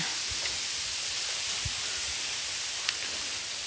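Steady faint hiss of outdoor background noise with no distinct event, and one faint knock about two seconds in.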